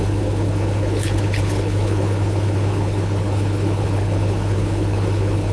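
Steady low hum with a faint hiss, like room tone. There are two faint light clicks about a second in.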